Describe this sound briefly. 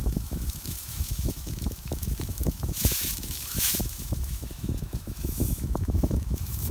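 Gusty wind buffeting the phone's microphone, a rumbling, fluttering roar that rises and falls.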